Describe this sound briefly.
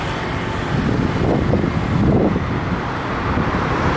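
Airbus A320's jet engines spooling up with a rising whine.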